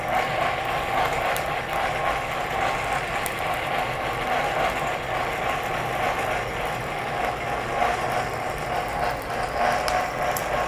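Hand-cranked blower on an old Champion coal forge whirring steadily as it is turned, with a gear rattle, forcing air into the coal fire to bring the rebar up to heat.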